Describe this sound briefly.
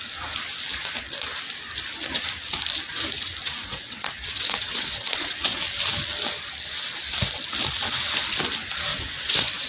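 Woven plastic sacks crinkling and rustling under the paws of two playing kittens, in irregular scratchy crackles.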